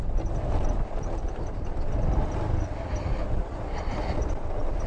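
Motorcycle coming down a loose, rough dirt track with its engine kept running and the clutch and both brakes held: a steady, dense, rough rumble.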